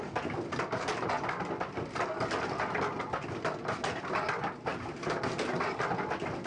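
Wooden coffee-pounding mill working: dense, irregular wooden knocking and clattering, several knocks a second, without a break.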